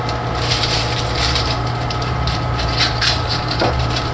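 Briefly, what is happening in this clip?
Kitchen work sounds.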